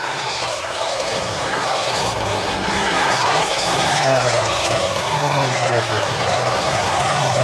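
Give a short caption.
Aprilia RS-GP MotoGP bikes' big-bang V4 racing engines at full race pace, several passing in turn. The engine pitch sweeps up and down over and over as they change gear and brake for corners.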